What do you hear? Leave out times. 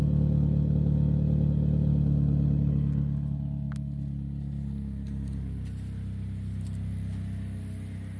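2019 Toyota Corolla SE's four-cylinder engine running with its muffler deleted, the exhaust loud and held at steady raised revs.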